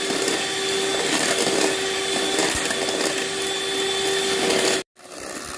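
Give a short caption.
Handheld electric mixer running steadily, its beaters whipping butter and sugar in an enamel pot, with a steady motor hum.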